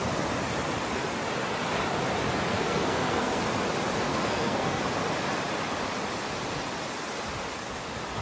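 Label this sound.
ocean surf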